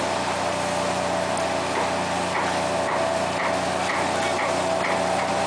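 A fishing boat's engine running with a steady hum, joined from about one and a half seconds in by sharp, regular knocks about twice a second.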